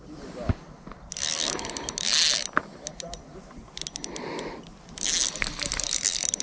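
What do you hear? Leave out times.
Spinning reel being cranked in several short bursts, its gears whirring and clicking.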